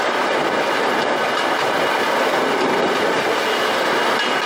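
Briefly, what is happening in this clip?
A rail motor car (draisine) running along narrow-gauge track: a steady motor and wheel rumble with occasional clicks as the wheels pass over rail joints.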